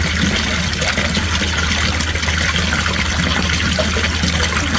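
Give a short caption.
Water from a small garden fountain spilling steadily over its rim and splashing into the basin below.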